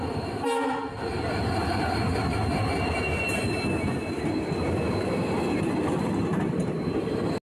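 Diesel locomotive sounding two short horn blasts as it draws into the platform. After that comes the steady rumble of the engine and wheels as the train rolls past.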